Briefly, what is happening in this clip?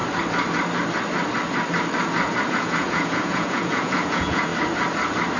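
Steady background hiss with a faint, fast, even pulsing and a thin high whine: room noise with no writing or speech.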